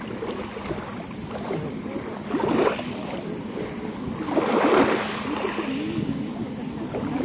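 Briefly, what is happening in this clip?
Sea waves washing onto the shore.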